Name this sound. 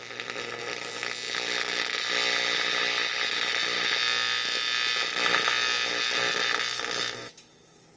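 welding arc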